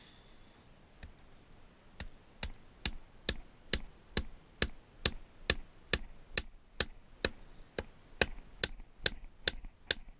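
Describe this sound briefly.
Gränsfors Bruks mini hatchet chopping a thin cedar stick against a driftwood log.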